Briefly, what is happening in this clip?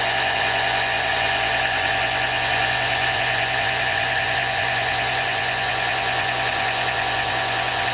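The built-in electric air compressor of an UltimateSpeed UPK 10 C1 power bank runs with a steady, even hum, pumping up a soft football.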